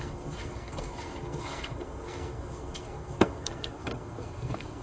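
A T-handle key being fitted to and worked on the adjusting screws of a Burnerd Griptru lathe chuck: light scraping at first, then a run of metal clicks, with one sharp clack about three and a half seconds in. A faint steady hum lies underneath.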